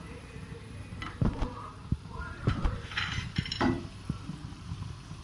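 Gram-flour-coated peanuts frying in hot oil with a soft, steady sizzle. A steel slotted spoon clicks, scrapes and knocks against the wok several times, busiest in the middle.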